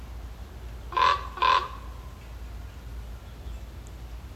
Soundscapes > Nature
Ravens talking to each other